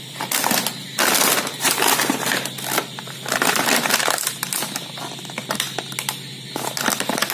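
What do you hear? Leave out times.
Shiny plastic snack packets crinkling and rustling in the hands as they are picked up and turned over, in irregular bursts.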